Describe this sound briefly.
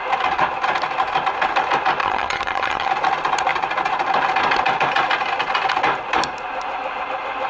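Craftsman wood lathe running with a steady motor whine.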